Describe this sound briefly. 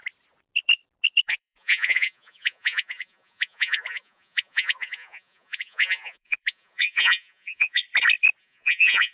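Quail calling: rapid, irregular clusters of short, high chirping notes, broken by brief silent gaps.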